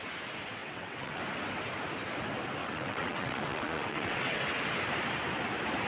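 Mountain river rushing through rapids over boulders: a steady noise of white water that swells about a second in and then holds.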